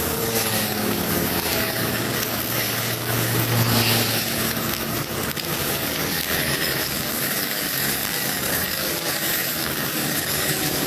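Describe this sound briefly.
Four-stroke brush cutter running with its nylon trimmer line spinning and cutting grass short.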